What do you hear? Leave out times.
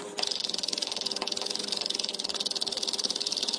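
Epsom salt granules rattling down a plastic funnel into a motorcycle battery cell, with a small screwdriver tapping and poking to force the salt through.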